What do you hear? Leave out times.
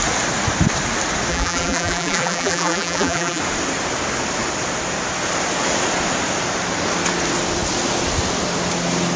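Ocean surf washing over a lava-rock shore, a steady rushing noise.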